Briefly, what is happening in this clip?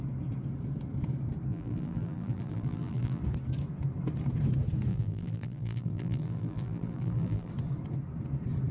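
A car's engine and tyres running at road speed, heard from inside the cabin as a steady low rumble with a faint engine hum and scattered small clicks.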